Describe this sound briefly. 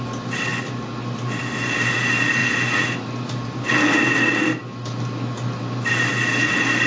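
Metal lathe facing off the muzzle end of a rifle barrel: a steady motor hum under a high-pitched cutting tone that starts and stops many times as the tool cuts.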